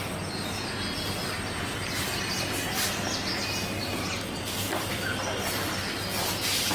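A wide mounting brush swishes in strokes across a paste-soaked sheet of paper, over a steady background hum. The strokes are loudest in a cluster near the end, as it presses out air bubbles from the center.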